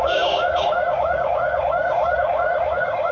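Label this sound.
siren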